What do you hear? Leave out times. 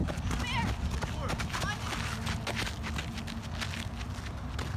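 Quick, repeated footfalls of people running on the ground, with faint distant voices calling, over a low rumble.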